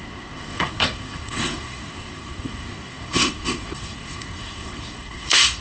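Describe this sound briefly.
Scattered light clicks and taps from handling a curling wand.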